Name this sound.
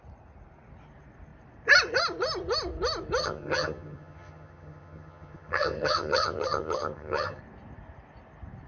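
dog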